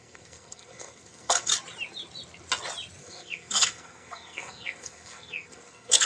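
Metal ladle stirring chopped vegetables in a large aluminium cooking pot, knocking and scraping against the pot in about six irregular clanks. Short falling bird chirps are heard in the background between them.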